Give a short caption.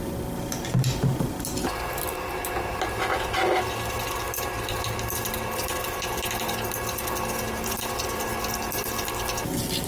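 Chopsticks stirring thick sesame paste in a porcelain bowl, clicking and scraping against the bowl's side in irregular taps, with a few louder knocks.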